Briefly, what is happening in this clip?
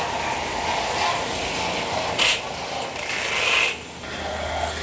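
Belt-driven metal lathe running while a hand tool scrapes against a spinning stainless steel plate, a continuous rasping with irregular knocks and clatter.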